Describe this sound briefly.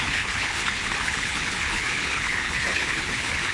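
Heavy hail coming down: a steady, dense hiss of hailstones pelting the lawn and street.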